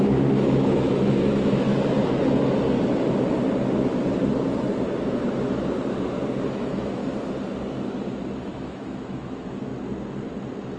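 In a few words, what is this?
turboprop aircraft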